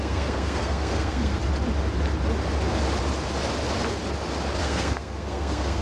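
Steady rush of wind and sea on the bow of a schooner under way, with a deep wind rumble on the microphone; it dips briefly about five seconds in.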